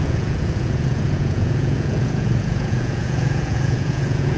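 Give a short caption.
A steady low rumble, like a motor vehicle engine running, holding level throughout.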